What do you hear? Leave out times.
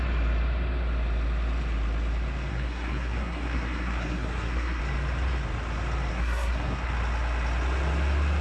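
Diesel engine of a rubber-tracked Caterpillar Challenger tractor running steadily as it drives.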